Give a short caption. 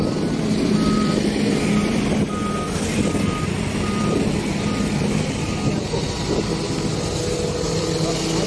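Road traffic in slow, congested flow: a steady rumble of truck and car engines and tyres, heard from within the traffic.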